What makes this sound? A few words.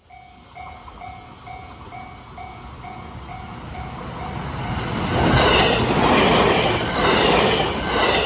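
level crossing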